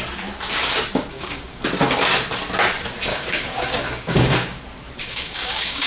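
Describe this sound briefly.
Hands opening a cardboard hobby box of hockey cards and tearing into and handling its wrapped packs and cards: irregular bursts of rustling and tearing.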